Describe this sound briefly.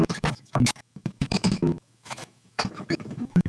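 Light, irregular clicks, taps and scratches of steel strings being handled and fitted while a 1965 Fender Jazzmaster is restrung, as the strings go through the vibrato tailpiece and onto the tuners.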